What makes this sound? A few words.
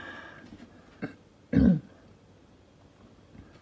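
throat clearing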